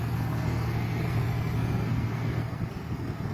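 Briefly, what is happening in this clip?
John Deere 5045D tractor's three-cylinder diesel engine running steadily under load as the tractor works a rear rotary tiller through a flooded field.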